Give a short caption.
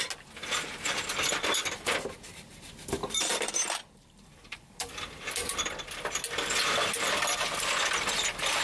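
Irregular runs of metallic clinks and taps from hand tools on the valve train of a Kia straight-six engine's cylinder head, as valve springs are pressed down with a socket and the small valve parts are knocked loose. There are a couple of brief pauses.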